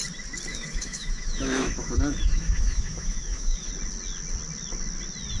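Evening wetland wildlife chorus: many short, high, falling chirps repeating over a steady high-pitched whine. One lower, fuller animal call is heard about one and a half seconds in.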